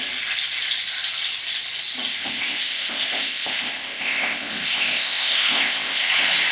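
Sliced runner beans sizzling as they fry in hot oil in a steel kadai, with a steel spatula scraping and stirring them. The sizzle grows a little louder from about two-thirds of the way in.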